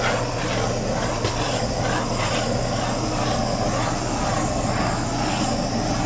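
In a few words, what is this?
butane torch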